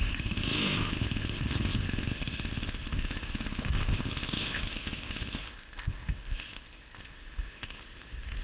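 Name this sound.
dirt bike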